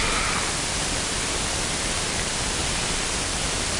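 Steady hiss of a voice-over microphone's background noise, with no distinct events.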